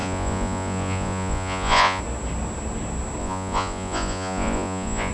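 A single sharp shot from a CBC 5.5 mm (.22) air rifle about two seconds in, over a steady hiss, with a few fainter clicks later on.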